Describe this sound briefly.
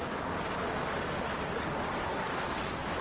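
Steady wind buffeting the microphone over open water, with waves washing and a passing outboard-powered center-console boat under way adding to the rush.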